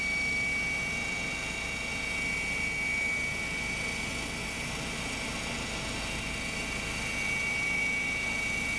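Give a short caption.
Helicopter in flight heard from on board.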